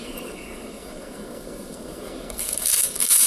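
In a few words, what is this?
footsteps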